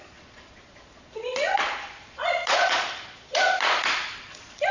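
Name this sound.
dog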